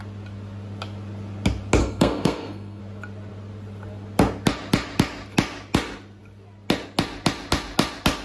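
Claw hammer driving a nail into a pine board, in three runs of quick metal-on-metal strikes at about four a second.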